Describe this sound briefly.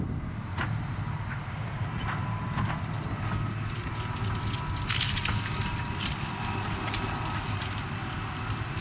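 Caterpillar 973C track loader's diesel engine working under load, loud and steady as heard from on the machine.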